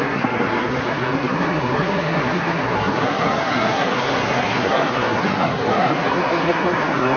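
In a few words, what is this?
train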